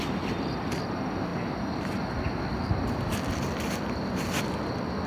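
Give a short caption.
Steady high insect chirring from the undergrowth, with a few faint clicks and rustles.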